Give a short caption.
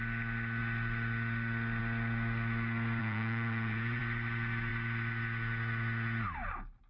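Radio-controlled model plane's motor and propeller running steadily at a high pitch, heard from a camera on the fuselage.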